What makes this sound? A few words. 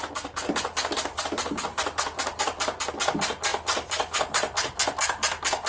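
ratchet wrench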